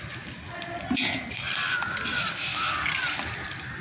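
Lumps of jaggery dropping into a metal pot, with one sharp knock about a second in, and a bird calling a few times just after it.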